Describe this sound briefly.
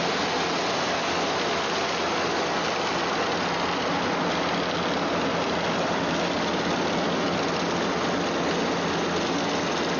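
Asphalt paver's diesel engine and machinery running steadily at work.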